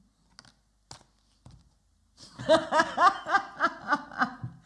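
A few soft clicks of tarot cards being handled, then about half way through a woman laughing aloud in a quick run of short rising pulses.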